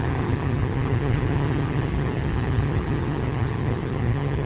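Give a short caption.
Strong wind buffeting the microphone over the surf of a rough sea stirred up ahead of a typhoon.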